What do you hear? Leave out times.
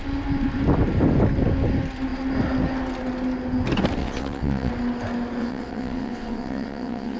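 Riding a loaded bicycle on an asphalt path.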